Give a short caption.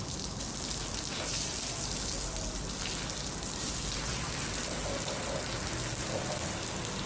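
A jet of water spraying and splashing onto a soapy rug and the tiled floor around it, rinsing off the foam: a steady hiss of spray with a patter of splashes.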